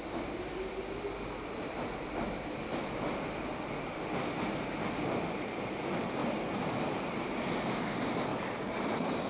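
Paris Métro line 13 MF77 train pulling out of the station: a motor whine rising in pitch as it accelerates, then rumbling and clattering wheels with rail clicks, the loudest click about nine seconds in.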